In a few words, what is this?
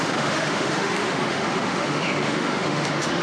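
background noise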